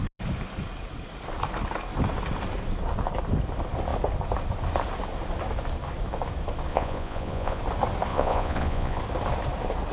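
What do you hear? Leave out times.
Vehicle driving slowly on a gravel road: a steady low rumble with continual crunching and crackling of gravel under the tyres.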